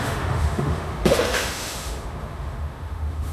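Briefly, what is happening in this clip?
Cats scrambling on a tile floor around a cardboard box, heard as three bursts of scuffling, rustling and knocking.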